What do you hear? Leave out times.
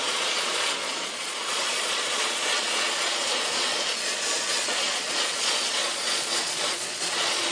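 Gas torch flame burning with a loud, steady hiss as it heats metal in a car's engine bay.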